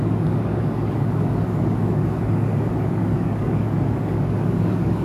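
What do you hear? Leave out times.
Airliner cabin noise in cruise flight: a steady low drone of engines and airflow, even in loudness throughout.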